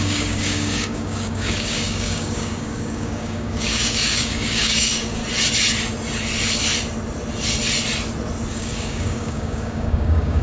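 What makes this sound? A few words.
rubbing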